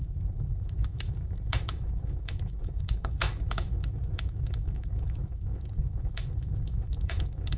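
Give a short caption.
Fire in a fireplace crackling, with irregular sharp pops and snaps over a steady low rumble.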